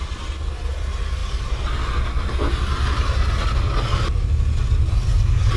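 Low rumbling drone swelling steadily louder, a horror-film sound-design build-up.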